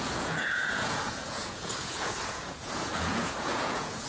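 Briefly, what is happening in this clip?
Fabric rustling of a hammock and sleeping bag as a person shifts and settles in.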